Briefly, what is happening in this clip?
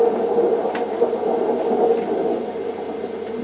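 Pages of a large book being turned by hand, with a few short crisp paper rustles, over a steady hum of several pitches that slowly fades.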